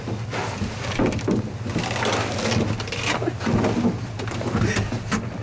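Irregular knocks and bumps with rustling from people scuffling and clambering about in a pickup truck bed under a camper shell, the loudest knocks about a second in.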